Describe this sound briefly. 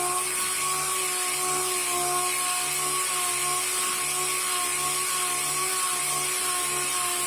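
Handheld orbital sander running at a steady whine with a high hiss, its pad sanding a turned wooden furniture leg.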